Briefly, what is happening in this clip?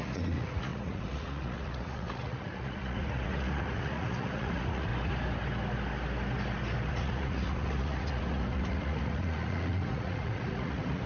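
MTR M-Train electric multiple unit pulling out of a station.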